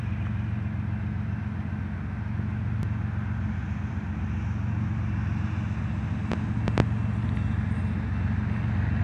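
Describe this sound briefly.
Approaching diesel freight locomotives give a steady low rumble that slowly grows louder.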